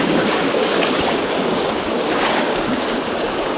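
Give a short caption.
Rushing water of a strong river rapid, a steady hiss, with a few faint clicks over it.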